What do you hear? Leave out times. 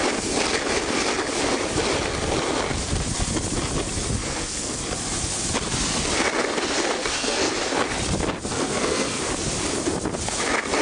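Loud wind rushing over the camera microphone during a fast snowboard descent, mixed with the scraping hiss of the board on packed snow.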